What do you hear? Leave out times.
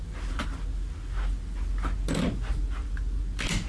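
Cabin fittings being handled: a wardrobe and doors opened and shut in a series of knocks and clicks.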